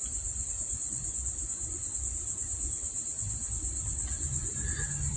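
Insects trilling in a high, steady chorus that pulses rapidly and evenly, several beats a second.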